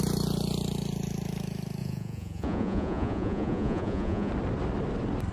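Honda Super Cub 125's single-cylinder engine running steadily, then, after about two and a half seconds, an abrupt switch to loud wind buffeting on the microphone as the motorcycle is ridden, with the engine's tone coming back through near the end.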